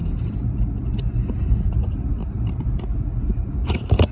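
Steady low road and engine rumble heard inside a moving car's cabin, with two sharp clicks close together about four seconds in.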